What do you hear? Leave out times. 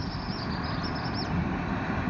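WAP-4 electric locomotive running light, its wheels rumbling on the rails and growing louder as it approaches.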